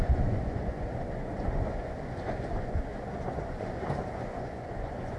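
Typhoon wind rushing through thrashing shrub leaves and buffeting the microphone. The gust is strongest at the start and eases a little after about a second into a steady rush.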